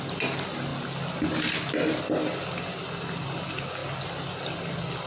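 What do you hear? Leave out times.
Potato-and-onion pakoras (gram-flour batter fritters) deep-frying in hot oil in a wok, the oil sizzling and bubbling steadily. A few sharp clicks and knocks come through.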